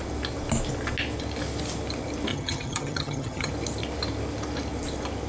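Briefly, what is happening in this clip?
Close-up eating sounds: a person chewing food, with scattered short clicks and taps of cutlery or dishes over a steady low hum.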